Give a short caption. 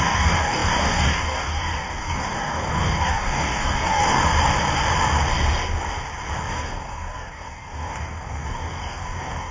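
Wind buffeting the camera microphone and skis hissing over packed snow on a downhill run.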